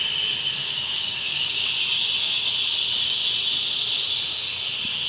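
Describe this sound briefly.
Model train running on its track: a steady high-pitched whir from the small locomotive's motor and the wheels rolling on the rails.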